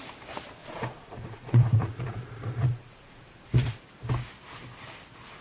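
Handling noises from a Packard Bell notebook being turned over and set down on a wooden table: a knock about one and a half seconds in, the loudest, two more knocks around three and a half seconds in, and faint rubbing and shuffling between them.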